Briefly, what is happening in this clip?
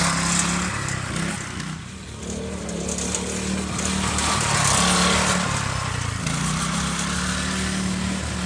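Harbor Freight Predator 212 single-cylinder four-stroke engine on a small go-kart running under load. Its revs sag and climb back again several times as the throttle is eased off and reopened.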